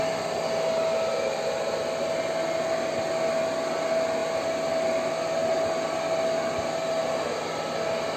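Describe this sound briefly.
Handheld electric hair dryer blowing steadily: an even rush of air over a constant motor whine.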